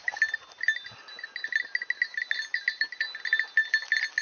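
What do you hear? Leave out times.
A small metal bell on a hunting hound's collar jingles in quick, irregular strokes without pause as the dog works through the brush.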